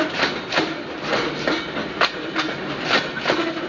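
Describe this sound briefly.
Freight train of covered box wagons rolling past slowly, its wheels clicking over the rail joints in a steady run of clicks over a continuous rolling rumble.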